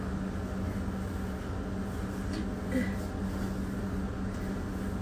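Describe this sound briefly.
A steady low machine hum with a constant tone, unchanging throughout.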